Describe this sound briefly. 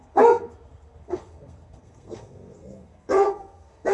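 A dog barking repeatedly.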